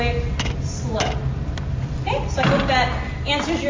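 Boot heels stepping on a hardwood dance floor: a few sharp knocks, the loudest about two-thirds of the way in, under indistinct speech.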